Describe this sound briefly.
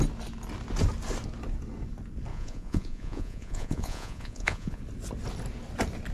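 Irregular knocks, thumps and rustling of a person crawling over attic joists, boards and insulation with a tool bag, its tools clinking, over a steady low hum.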